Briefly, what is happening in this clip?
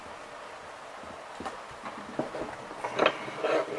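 Hand arbor press pressing a bearing into a Saito FA170R3's aluminium crankcase: light clicks and knocks from the ram and workpiece.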